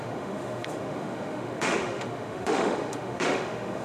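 Heavy footsteps on a hard tile floor: three loud, evenly spaced steps about three-quarters of a second apart, starting about halfway through, over a steady room hum.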